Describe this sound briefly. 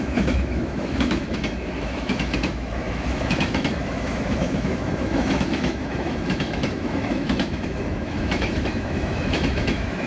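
A long CSX freight train's cars rolling past, their steel wheels clicking steadily over the rail joints.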